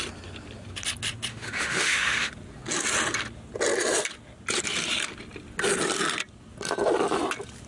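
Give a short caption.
Die-cast toy cars being pushed and slid by hand across a board: a run of short scraping sounds with pauses between them.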